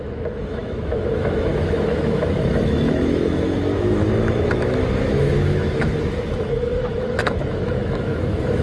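Street traffic from a bicycle riding along a city road: a steady low rumble and noise of passing vehicles. From about two seconds in, a vehicle engine revs up in rising steps, and there is one short click near the end.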